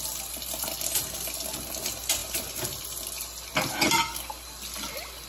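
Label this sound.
kitchen faucet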